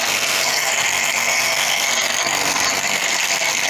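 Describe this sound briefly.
Small electric piston air compressor running steadily.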